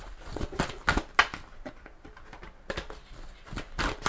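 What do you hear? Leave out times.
A deck of Grand Jeu Lenormand cards being shuffled by hand.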